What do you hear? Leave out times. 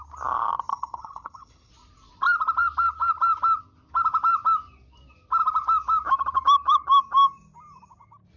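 Local zebra dove (perkutut) singing.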